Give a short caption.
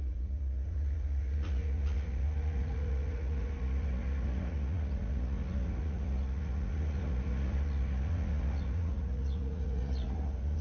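A vehicle driving along a road: a steady low engine and road rumble with a pitched engine hum.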